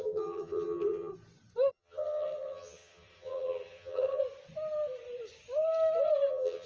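Children's voices making short, wordless calls and hoots that rise and fall in pitch, one after another. A brief silent break comes about two seconds in.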